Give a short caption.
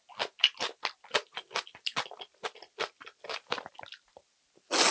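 A person eating ramen noodles.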